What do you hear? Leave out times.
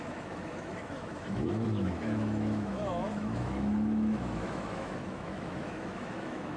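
A convoy of Trabant cars, their two-cylinder two-stroke engines running as the queue creeps forward.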